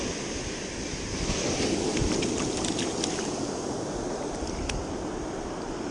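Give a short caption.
Ocean surf breaking and washing up a sandy beach, the noise swelling and easing several times as waves come in.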